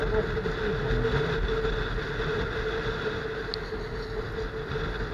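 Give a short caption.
Benelli TNT 15 motorcycle's small single-cylinder engine running steadily at cruising speed on a wet road, with wind rushing over the microphone.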